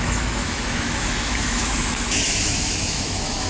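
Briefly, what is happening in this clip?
Steady road-vehicle noise.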